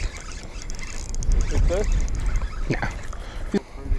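Wind gusting across the action camera's microphone as a fluctuating low rumble, with two sharp knocks near the end.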